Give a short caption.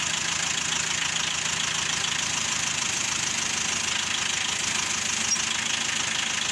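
Tractor engine idling steadily, a fast even run of low firing pulses.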